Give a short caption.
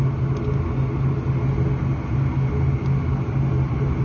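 Airplane cabin noise as the plane rolls along the ground after landing: a steady low rumble of engines and wheels with a constant deep hum.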